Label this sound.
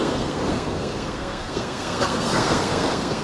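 waves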